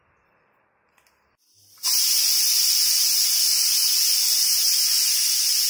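Aluminium pressure cooker's weight valve whistling as it vents steam: a loud, steady high-pitched hiss that starts suddenly about two seconds in. The cooker has come up to pressure.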